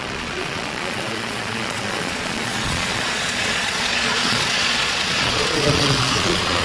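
Model trains running on a layout: a steady rolling hiss of wheels and motors on the track, growing louder from about three seconds in as trains pass close by.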